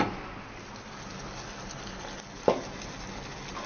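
Marinated chicken pieces sizzling in oil with onion and tomato masala in a frying pan, a crackling hiss that comes in under a second in. Two short knocks sound, one just after the start and one about two and a half seconds in.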